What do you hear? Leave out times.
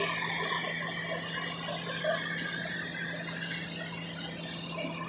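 Hydraulic rescue equipment running steadily at a car wreck, with a constant engine-like hum under a high, wavering squeal as firefighters work to cut open and free the crushed vehicles.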